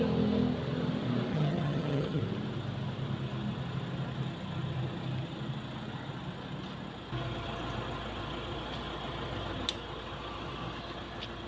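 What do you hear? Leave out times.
Steady engine-like background hum.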